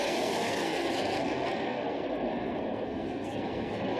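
Panavia Tornado F3 flying past with its wings fully swept, its twin RB199 turbofan engines making a loud, steady jet noise.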